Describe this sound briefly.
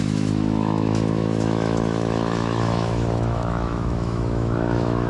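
An engine running steadily at a nearly even pitch, with a few faint clicks over it.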